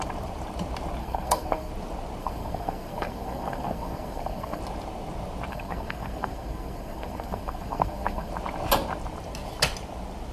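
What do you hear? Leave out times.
Noodle soup boiling in a stainless steel pot, a steady bubbling and popping.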